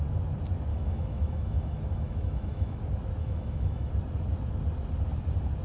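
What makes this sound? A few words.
train horn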